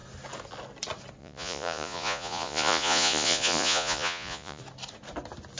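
Thin plastic bag rustling and crinkling as a styrofoam takeaway food box is handled and pulled out of it, with many small crackles, loudest around the middle.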